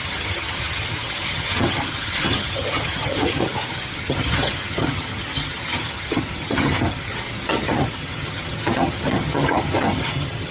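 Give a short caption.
Chopped herbs frying in a large aluminium pan: a steady sizzle, with a wooden spatula stirring, scraping and knocking against the pan now and then.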